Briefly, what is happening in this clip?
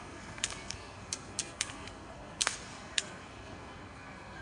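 Firecrackers going off: about a dozen sharp cracks at irregular intervals, some close together, over a steady background hum.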